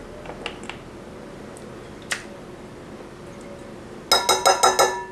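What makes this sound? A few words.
measuring cup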